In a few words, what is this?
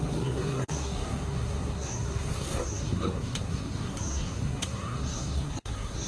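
insects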